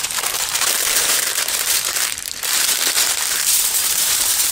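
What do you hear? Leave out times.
Parchment paper and aluminium foil crinkling and rustling as they are folded and crimped by hand around a parcel of meat, in irregular stretches with a few short pauses.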